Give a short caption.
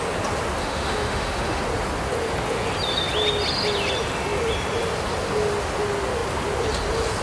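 Outdoor nature ambience.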